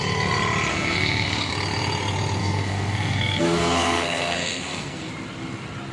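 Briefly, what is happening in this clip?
Street traffic.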